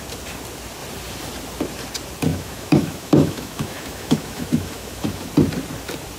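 Scattered light taps and knocks as a small plastic squeegee and a silkscreen are handled on a wooden tray, with the loudest pair of knocks a little past two and a half seconds in.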